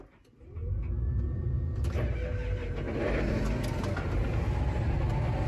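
John Deere tractor's diesel engine started with the key, heard from inside the cab: a click, then it catches about half a second in and runs steadily.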